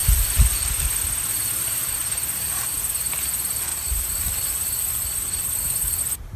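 Field insects trilling: one steady, high-pitched, finely pulsing trill that cuts off suddenly about six seconds in. A few soft low thumps near the start.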